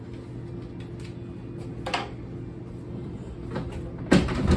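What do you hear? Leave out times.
A clear plastic storage tote and its lid being handled.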